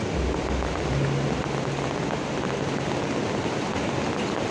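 Steady rain falling, with many separate drops ticking sharply and unevenly through the hiss.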